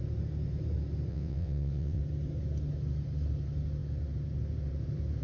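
Diesel engine of an Iveco truck-bus running as it drives over a wet gravel road, a steady low rumble.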